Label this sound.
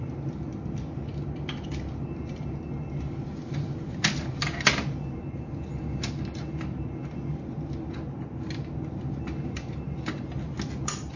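printer part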